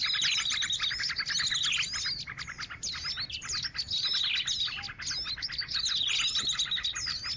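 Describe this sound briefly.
Bird-lure recording of mixed small songbirds.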